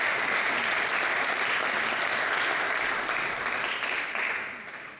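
Audience applauding in a large hall: steady clapping from many hands that dies away near the end.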